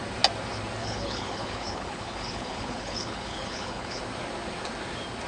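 Outdoor ambience: a steady background hiss with a scatter of faint, short high chirps, and one sharp click a little under half a second in.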